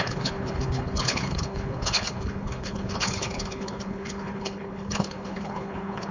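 A dog's claws clicking and scraping on the rungs of a metal ladder as it climbs, in irregular taps, over a steady low hum.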